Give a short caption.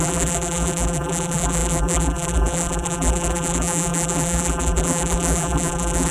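Boeing Stearman biplane in flight, heard from its open cockpit: the steady drone of its radial engine and propeller mixed with the rush of wind. The sound holds even throughout, with no change in power.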